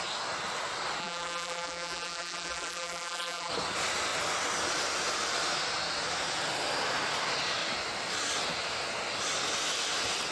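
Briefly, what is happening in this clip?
Vacuum cleaner running steadily, its rushing motor noise swelling and easing a little as it moves.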